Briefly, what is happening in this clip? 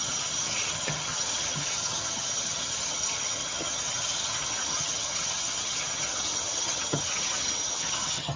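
Steady fizzing hiss of water and mouthwash foam in a stainless-steel sink, with a few soft squelches as a hand presses down on a soaked sponge.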